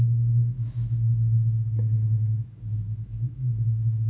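A steady low hum, with a faint tick about two seconds in.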